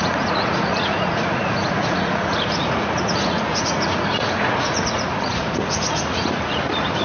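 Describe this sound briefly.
Outdoor ambience.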